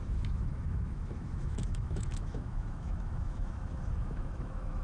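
Wind buffeting the action camera's microphone as a steady low rumble, with a few sharp clicks about one and a half seconds in.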